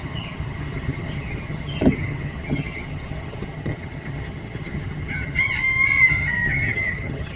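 A rooster crowing once in the background, a stepped call of about a second and a half near the end. Faint short chirps come earlier.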